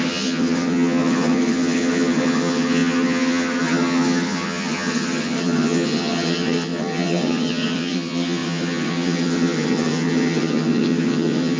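Moped-class motocross bikes racing, their engines revving up and down in pitch as the riders accelerate and ease off, with several engines overlapping.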